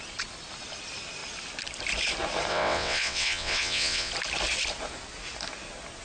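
A small hooked fish splashing at the water's surface as it is drawn to the shore, a run of sharp splashes and slaps between about two and five seconds in.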